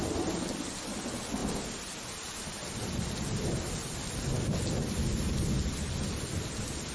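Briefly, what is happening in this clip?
Steady rain with rolling thunder: a series of low rumbles that swell and fade.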